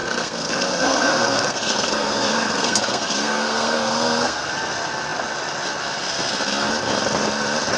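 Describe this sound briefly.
Enduro dirt bike engine being ridden hard over rough ground, its pitch climbing and dropping repeatedly as the throttle is worked.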